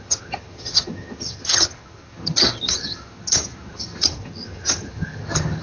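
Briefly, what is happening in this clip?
Calf suckling at its mother's teat.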